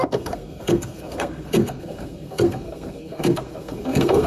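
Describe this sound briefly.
Brother Innovis NV880E embroidery machine stitching a design. It starts with scattered needle ticks and two short, steady motor whines.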